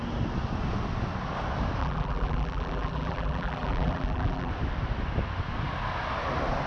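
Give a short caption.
Street traffic on a multi-lane road: cars driving past with steady tyre and engine noise, swelling as vehicles go by, with wind rumbling on the microphone.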